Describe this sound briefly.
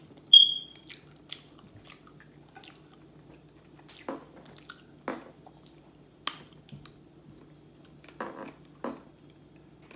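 Close-up mouth sounds of someone eating fried chicken and mashed potatoes: chewing, crunching of the breading and wet smacks, coming as scattered short bursts.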